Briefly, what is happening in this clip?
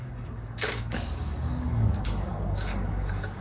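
Light clicks and taps of an intake gasket and its masking tape being shifted by hand against a cylinder head while it is lined up with the port marks, over a low steady hum.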